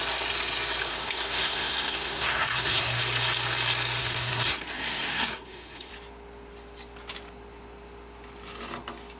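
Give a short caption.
Two eggs sizzling as they fry in a square pan.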